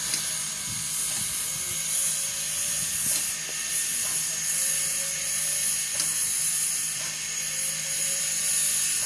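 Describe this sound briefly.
Steam locomotive standing under steam.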